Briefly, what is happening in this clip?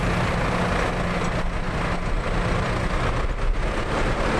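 Diesel engines of Valtra tractors running as they drive slowly past at close range in a line, one after another.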